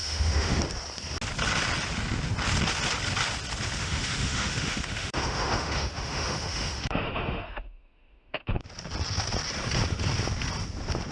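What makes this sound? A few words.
skiing wind noise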